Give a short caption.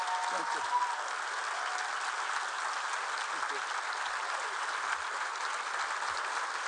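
A large audience applauding steadily.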